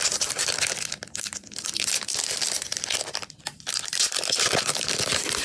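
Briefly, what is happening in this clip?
A clear plastic sleeve crinkling and rustling as a sticker sheet is handled inside it and slid out, in long stretches of dense crackling with short breaks.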